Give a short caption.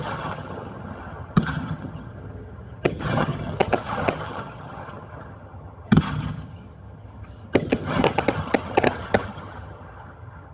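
Flash Bang consumer firework cake firing its aerial shots.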